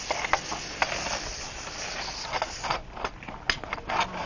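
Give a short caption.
Metallic clicks and clanks of disassembled machine-gun parts being handled during cleaning.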